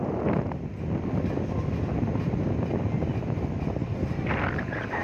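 Car driving along: steady engine and road noise with wind rushing over the microphone, and a brighter rush of noise about four and a half seconds in.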